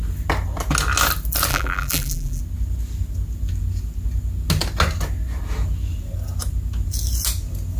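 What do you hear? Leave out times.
Paper and stationery handled up close: scattered short rustles and taps.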